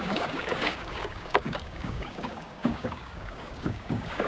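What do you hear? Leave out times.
Canoe being paddled on a river.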